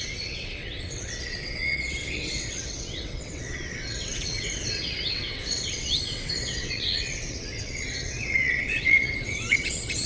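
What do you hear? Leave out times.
Many small birds chirping and twittering at once, a dense steady chorus of short high calls, with a few louder chirps now and then.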